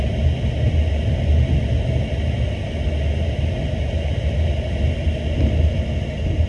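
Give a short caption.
Boeing 737-800 cockpit noise on the ground: a steady rumble of the idling engines and cabin air, with a few soft thumps from the wheels rolling over the taxiway.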